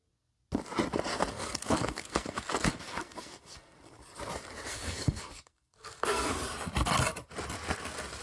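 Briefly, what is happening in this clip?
A cardboard shipping box being opened by hand: a box cutter slicing the packing tape, and the cardboard flaps scraping and tearing, in irregular bursts with short pauses.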